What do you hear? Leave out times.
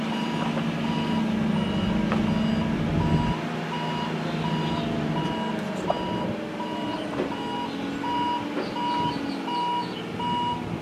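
Forklift engine running and changing pitch as it works.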